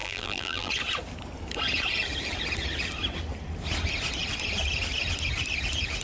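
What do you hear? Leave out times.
Spinning reel being wound in, a steady whir with short breaks, under the load of a hooked juvenile hairtail pulling on the line.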